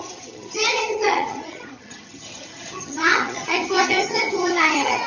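A child's voice speaking into a microphone, in two stretches with a short pause near the middle.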